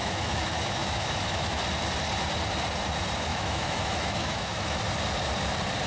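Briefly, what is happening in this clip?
Jet airliner's turbine running steadily on the ramp: a loud, even roar with a constant high whine on top.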